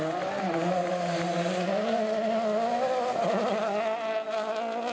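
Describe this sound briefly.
2011 Ford Fiesta RS WRC rally car's 1.6-litre turbocharged four-cylinder engine held at high revs as the car slides through a loose gravel corner.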